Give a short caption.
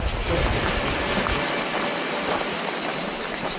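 Cicada chorus: a steady, high-pitched shrill made of fast, even pulsing.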